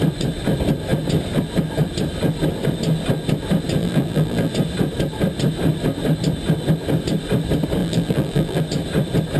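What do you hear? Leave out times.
GWR pannier tank steam locomotive running along the line, its sound made up of a fast, even rhythm of beats that stays steady throughout.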